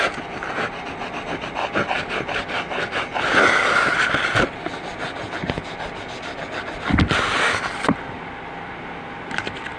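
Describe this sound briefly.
Oil pastel scraping over paper in intermittent strokes, with a few sharp knocks in between.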